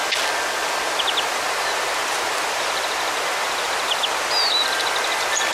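Small finches and tits calling: a few faint short high calls and a thin, evenly repeated call series, then a quick cluster of sharp high chips near the end, the loudest sound, over a steady faint hiss.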